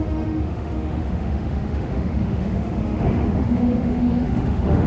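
Heavy vehicle engines running with a steady low rumble.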